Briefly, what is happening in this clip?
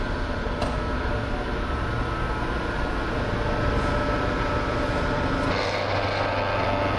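Ex-Cell-O Model 602 vertical milling machine running, its spindle turning a large milling cutter that takes a cut across the top of a metal block: a steady machine hum with several steady tones.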